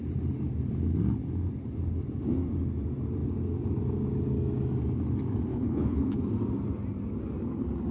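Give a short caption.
Several dirt sprint cars' V8 engines running together on the track, a steady mix of engine notes.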